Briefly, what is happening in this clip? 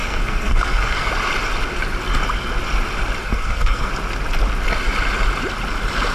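Steady rush and lapping of river current around a whitewater kayak being paddled, with occasional paddle-blade splashes and knocks.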